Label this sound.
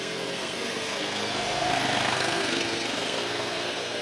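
vehicle engine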